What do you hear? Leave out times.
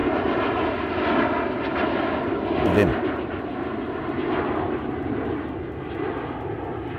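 Steady drone of an aircraft engine, the flying sound given to a blimp.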